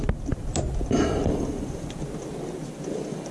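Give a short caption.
Clicks, knocks and rustling of hands handling a pop-up electric toaster and its power cable, loading the bread and switching it on. A busy run of knocks gives way to a quieter spell.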